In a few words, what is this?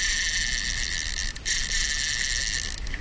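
fishing reel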